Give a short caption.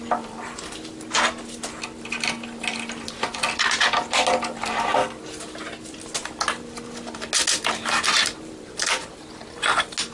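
Scattered small clicks, clinks and taps of hand work at a drill press: a threaded insert is screwed into a wood block by turning the spindle by hand, and metal tools and the block are handled and set down. A faint steady hum runs beneath.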